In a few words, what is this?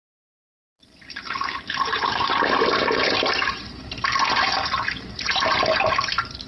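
water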